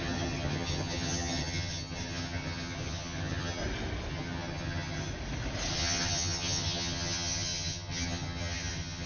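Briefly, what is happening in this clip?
Double-stack container train's well cars rolling past close by.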